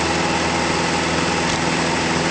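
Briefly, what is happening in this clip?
Film projector running with a steady mechanical whir and hum.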